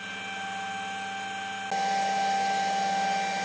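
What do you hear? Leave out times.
Spindle moulder with a roller power feeder running, a steady high whine over a hum, growing louder in two stretches as long hardwood boards are fed through the cutter.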